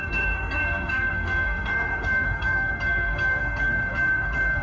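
Railroad grade-crossing bell ringing in steady, even strokes about two and a half times a second, warning of an approaching train, over a constant low rumble.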